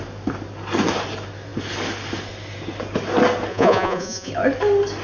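A cardboard box being opened by hand: the lid and flaps scrape, rustle and knock in short irregular bursts, with a few sharper knocks about two-thirds of the way in.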